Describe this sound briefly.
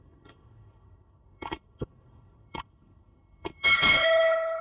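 A few sharp knocks.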